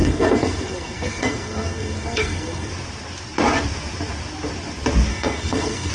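Perforated steel skimmer clinking and scraping against an aluminium frying pan as breadcrumb-coated banana balls are scooped out of hot oil, with a faint sizzle of the oil underneath. The clinks come at irregular intervals, the loudest about three and a half seconds in.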